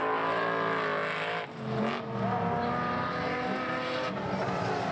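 Engines of several dirt-track racing sedans running hard at racing revs, their pitch rising and falling as the cars accelerate and back off through the corners. There is a brief drop in level about two seconds in.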